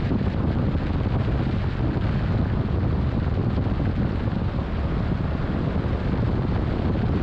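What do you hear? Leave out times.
Steady, loud wind buffeting on the microphone of a camera riding on a moving vehicle at road speed, with road and engine noise underneath.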